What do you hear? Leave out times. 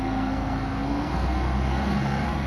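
Diesel railcar heard from inside the carriage while under way.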